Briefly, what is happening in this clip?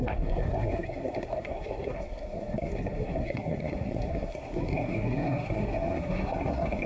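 Water heard through an underwater camera housing: sloshing and gurgling in the shallows.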